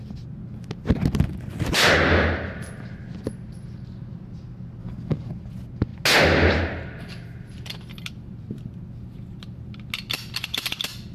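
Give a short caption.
Three gunshots ring out in an indoor range, each echoing off the walls.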